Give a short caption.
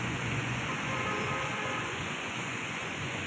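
Heavy rain pouring steadily onto a road, with vehicles driving through it on the wet surface.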